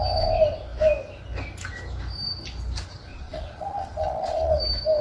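Doves cooing outdoors, a phrase of several low notes heard twice, about three and a half seconds apart. Short high chirps from sparrows come between the phrases.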